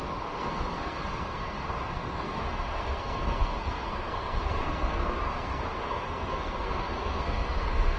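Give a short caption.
Steady rush of water in a canyon stream, with low rumbling buffets on the microphone.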